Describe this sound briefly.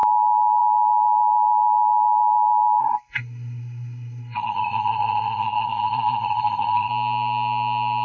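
Emergency Alert System alert on NOAA Weather Radio.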